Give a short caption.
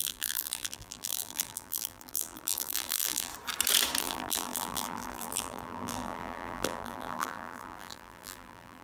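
Plastic wrap being torn and peeled off a plastic capsule egg.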